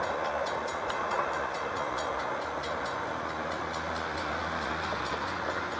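Intermodal freight train rolling away at speed, its wheels clicking over the rail joints in a quick regular rhythm as the rumble of the cars slowly fades with distance.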